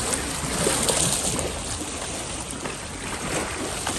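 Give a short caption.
Lakeshore ambience: small waves lapping against the shoreline rocks, with a steady low rumble of wind on the microphone.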